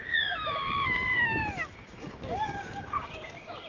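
A young child's long, high-pitched squeal that slowly falls in pitch over about two seconds, followed by a shorter call about two and a half seconds in.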